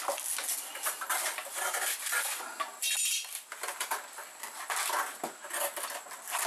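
Cabbage palm (swamp cabbage) layers snapping and tearing as they are peeled by hand off the heart: irregular sharp clicks and cracks, with one longer tearing sound about three seconds in.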